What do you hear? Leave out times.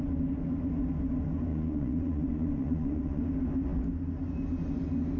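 Wind rush and tyre-on-road noise from a time-trial bicycle riding at speed, picked up by a camera mounted low on the bike: a loud, steady low rumble.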